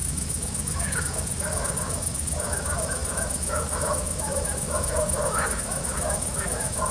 Soundscapes > Nature
summer night in willow plantation
Summer night in a willow plantation next to a wetland. Fogs, dogs, crickets, animals noises and road faraway.